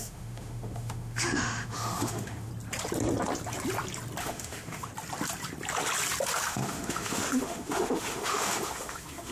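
Pool water splashing and sloshing in irregular bursts as a child swims and kicks in a small inflatable pool, with one sharper splash about two and a half seconds in.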